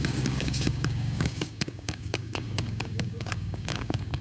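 Irregular light taps and clicks, several a second, over a low rumble of handling noise, as toys are moved about close to the paving tiles.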